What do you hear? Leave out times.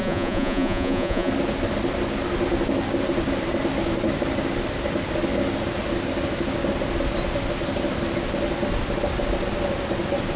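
Fuel oil running through a shaker siphon hose from a raised can into a Kubota B7000 tractor's fuel tank: a faint, steady flow.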